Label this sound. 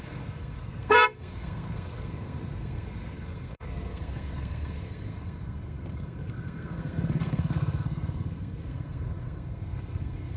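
road traffic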